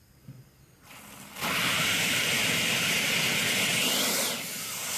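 Steam boiler's brass drain valve opened under pressure, blowing out a jet of hot water and steam as a loud, steady hiss. The hiss starts about a second in, reaches full strength about one and a half seconds in, and drops a little about four and a half seconds in.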